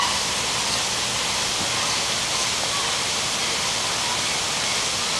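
Steady, even rush of water, bright and hissing, with no change in level.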